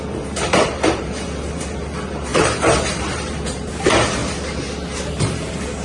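Cardboard refrigerator box being handled and opened: a series of about six short knocks and thumps, the loudest about a half, two and a half and three and a half seconds in, over a steady low hum.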